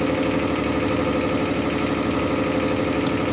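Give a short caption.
Air-over-hydraulic bottle jack's air pump running with a rapid, steady pulsing as the jack raises the rear of a tractor.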